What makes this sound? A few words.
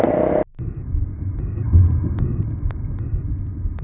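motorcycle engine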